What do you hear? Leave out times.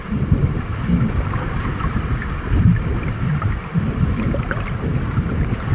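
Muffled sloshing and rumbling of water heard through an underwater camera's microphone as a swimmer swims front crawl, coming in uneven surges.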